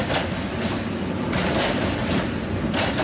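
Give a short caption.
Hexagonal wire-netting weaving machine running.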